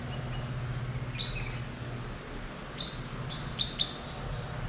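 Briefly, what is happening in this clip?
Birds chirping in trackside trees.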